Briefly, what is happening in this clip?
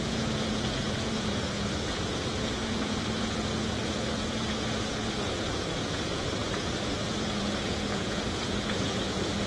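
Steady outdoor background hiss, with a faint low hum that fades in and out several times.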